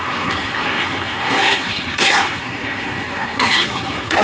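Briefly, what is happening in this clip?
Metal spatula stirring chicken in a black kadai, scraping and clinking against the pan over a steady sizzle of frying.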